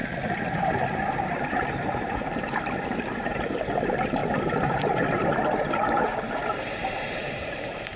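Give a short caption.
A scuba diver's exhaled bubbles gurgling out of the regulator underwater in long bubbling stretches.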